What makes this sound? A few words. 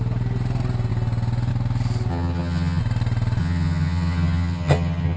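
ATV engine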